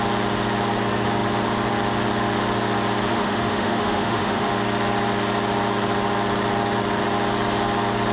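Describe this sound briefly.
Powered parachute's engine and propeller running at steady power in flight: a constant drone made of evenly spaced tones whose pitch does not change.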